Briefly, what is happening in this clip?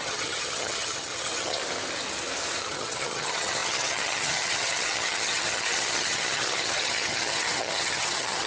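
Milk curry sizzling and bubbling in a nonstick pan as it heats toward a boil, stirred with a wooden spatula.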